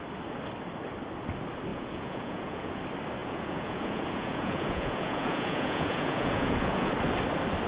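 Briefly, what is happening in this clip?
Whitewater rapids of the Soča river rushing steadily, slowly growing a little louder.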